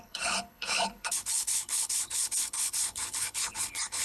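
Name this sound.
file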